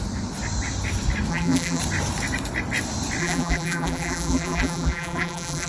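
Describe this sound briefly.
Birds calling in the background, a rapid run of short repeated calls, over a low steady hum.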